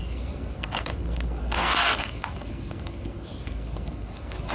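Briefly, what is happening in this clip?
Electric drill with a twist bit boring into a wooden board: a brief spin-up and stop.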